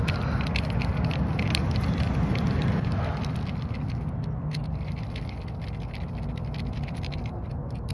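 A screwdriver turning the small screws of a leaf-blower carburetor by hand, with scattered light clicks and scrapes of metal on metal, over a low steady hum.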